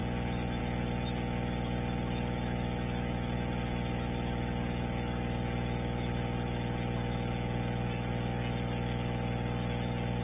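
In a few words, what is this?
hum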